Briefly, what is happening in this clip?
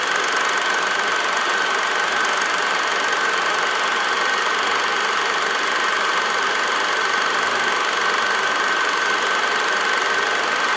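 8mm film projector running.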